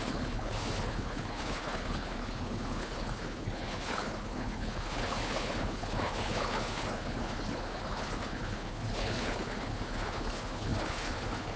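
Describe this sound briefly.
Water washing around a slow-moving boat and wind buffeting the microphone.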